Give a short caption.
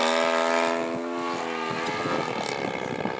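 Propeller of an Extra 330SC radio-controlled aerobatic model plane, its pitch swinging up and down quickly as the throttle is worked while it hovers nose-up near the ground.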